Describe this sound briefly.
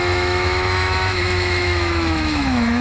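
Onboard sound of a 2006 Kawasaki ZX-6R 636's inline-four engine under load on track.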